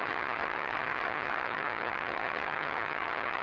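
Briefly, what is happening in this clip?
An audience applauding steadily.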